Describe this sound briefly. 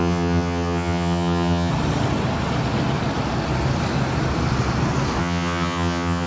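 Matador ME210LC-1 hydraulic excavator's diesel engine running steadily as it swings and digs.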